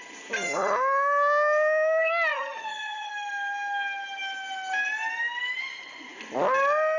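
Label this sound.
dog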